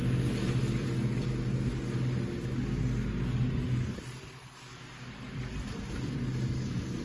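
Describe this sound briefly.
Small gasoline engine of lawn-care equipment running steadily at high speed.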